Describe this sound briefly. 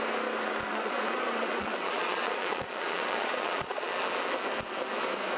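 Off-road race vehicle's engine running under way, with loud road and wind noise filling the open caged cab.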